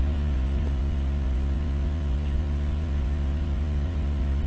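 Steady low electrical mains hum with a faint hiss underneath, and a faint click about a second in.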